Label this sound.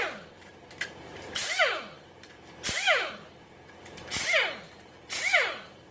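power driver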